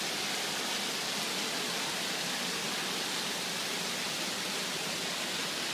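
Steady rush of water pouring and spraying from an indoor water-park play structure.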